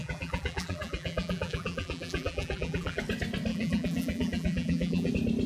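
A small engine running with a fast, even pulse; its hum grows stronger about halfway through.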